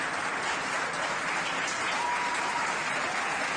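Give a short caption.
Concert audience applauding steadily.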